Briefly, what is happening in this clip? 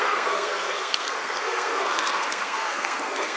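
Seawater lapping and trickling against rocks at the water's edge.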